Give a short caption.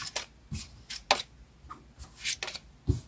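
Tarot cards being shuffled, slid and spread out on a cloth: quick flicks and scrapes of card against card.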